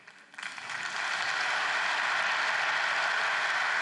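Audience applauding, starting about half a second in, swelling quickly and then holding steady.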